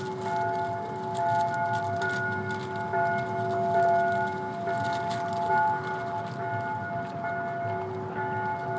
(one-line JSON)
{"title": "Wine Hill, Przemyśl, Poland - (873) Distant bells", "date": "2021-12-23 12:00:00", "description": "Recording made from a hill: distant bells play along with rustling leftovers from a construction site.\nAB stereo recording (29cm) made with Sennheiser MKH 8020 on Sound Devices MixPre-6 II.", "latitude": "49.80", "longitude": "22.77", "altitude": "262", "timezone": "Europe/Warsaw"}